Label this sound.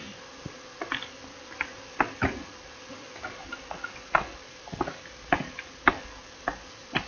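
film soundtrack noise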